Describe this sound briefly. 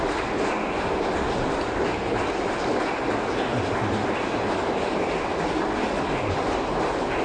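Audience applauding steadily in a reverberant church.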